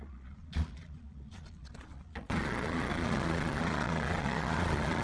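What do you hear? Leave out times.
Helicopter hovering low close by.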